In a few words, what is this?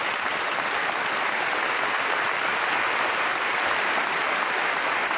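applause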